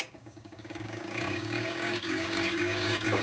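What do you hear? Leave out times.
Honeycomb frames knocking now and then against the stainless steel basket of a honey extractor as they are loaded.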